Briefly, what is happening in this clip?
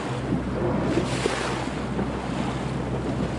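Open-sea sound from on the water.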